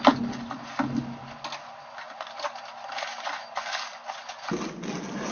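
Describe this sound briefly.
Cardboard shipping box being opened by hand: flaps rustling and scraping, with many scattered clicks and taps as the packing and contents are handled.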